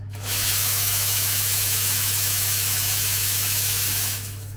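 Handheld shower head spraying water in a bathroom, a loud even hiss that starts about half a second in and shuts off near the end, followed by a short click. A steady low hum runs underneath.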